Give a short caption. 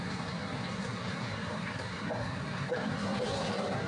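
Aquarium airstone bubbling: a steady stream of air bubbles rising through the tank water, with scattered small pops and clicks over a low steady hum.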